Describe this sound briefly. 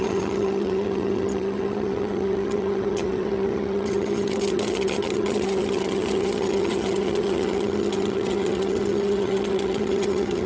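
Stick-welding arc from a cellulose-flux electrode (6010/8010 type), crackling and sputtering steadily as a downhill pass is run around 6-inch schedule 80 pipe, over a steady machine hum.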